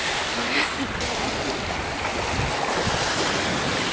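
Small Lake Michigan waves washing steadily onto the beach, with wind rumbling on the microphone.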